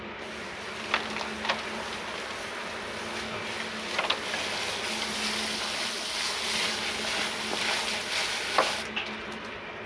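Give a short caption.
Water spraying from a hose.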